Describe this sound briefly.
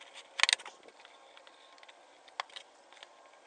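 Pneumatic brad nailer firing into the wooden panels of a birdhouse box, a sharp snap with each shot. The shots come in quick runs of several, with pauses between the runs.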